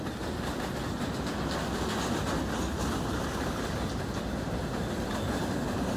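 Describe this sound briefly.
Freight train cars rolling past.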